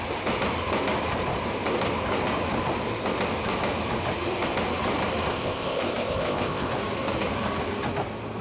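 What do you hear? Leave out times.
A Meitetsu 2000-series μSKY electric train runs through the station.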